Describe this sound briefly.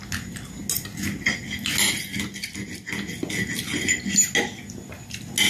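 Metal cutlery clinking and scraping on a plate while cutting up a piece of sausage.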